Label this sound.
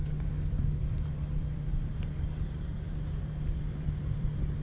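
car door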